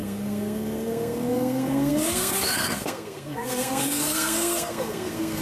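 Car engine revving up and back down twice from inside the cabin, with two bursts of tyre squeal at the peaks of the revs, about two and four seconds in.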